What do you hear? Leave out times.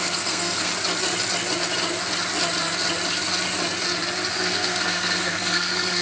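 A steady low hum with a few light clicks.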